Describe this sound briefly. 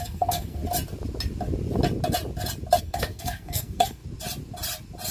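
A metal utensil scraping and clinking inside a steel canteen cup as food is stirred.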